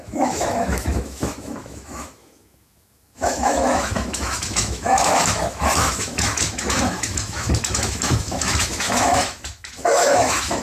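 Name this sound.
dog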